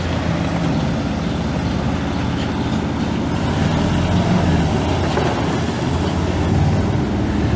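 Chevrolet C65 truck's 427 cubic-inch V8 gas engine running steadily.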